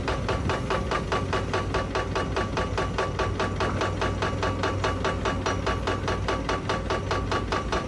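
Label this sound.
hydraulic breaker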